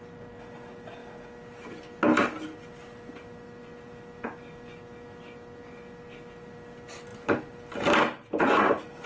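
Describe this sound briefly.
Plywood parts being handled, set down and knocked against the cabinet while corner blocks are glued and clamped on: irregular wooden knocks and clatters.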